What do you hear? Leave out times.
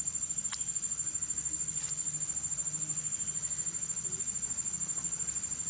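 Tropical insects droning in the trees: one high, unbroken whine over a low steady rumble, with a few faint clicks.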